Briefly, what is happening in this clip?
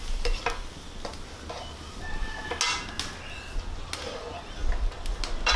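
A metal spoon clinking and scraping against a metal cooking pot, with many sharp clinks, as steamed bitter melons are lifted out of the water one by one.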